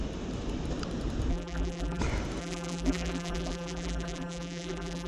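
Steady low rumble of wind and handling noise on a body-worn camera's microphone, with a short thump just after the start.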